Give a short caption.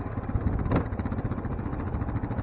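Yamaha Raptor 700R sport quad's single-cylinder four-stroke engine running at low speed while the quad rolls along, with a couple of sharp knocks.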